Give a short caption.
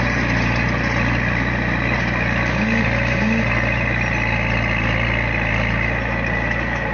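Heavy diesel earthmoving machinery working: an engine runs steadily.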